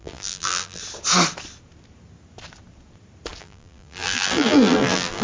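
A man's two sharp, breathy exhales, then after a short pause a loud, rough yell that falls in pitch.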